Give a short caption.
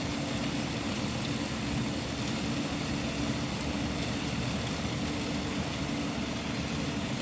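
Compact tractor running steadily while towing a REISER leaf collector working the fallen leaves: a continuous engine drone under an even hiss.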